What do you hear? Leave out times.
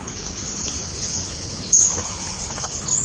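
Steady high insect buzzing, with two short, sharp high chirps.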